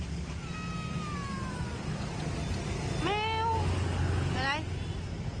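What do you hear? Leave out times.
Persian cat meowing several times in short rising and falling calls, over a steady low traffic rumble.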